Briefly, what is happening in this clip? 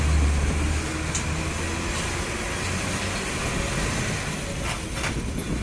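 Old Ashok Leyland tractor-trailer truck on the move, heard from its trailer: a steady diesel engine rumble mixed with road noise.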